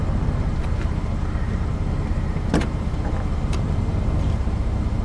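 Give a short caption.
A car running, with its low steady hum, while the passenger door stands open.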